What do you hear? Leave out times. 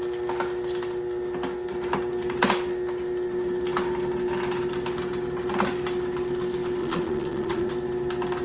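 AMZCHEF horizontal slow masticating juicer running on low speed, its motor humming steadily while the auger crushes a whole carrot with frequent sharp cracks and snaps.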